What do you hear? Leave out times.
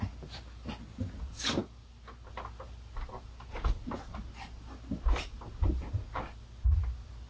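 Small puppy moving about on blankets: scattered, irregular rustles and scratches with a few soft thumps.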